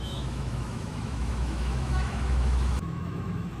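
A loud, low, steady rumble of background noise that cuts off abruptly about three seconds in.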